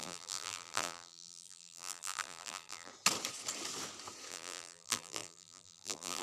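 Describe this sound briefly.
Machete chopping and hacking at a fallen banana plant's stalk and leaves.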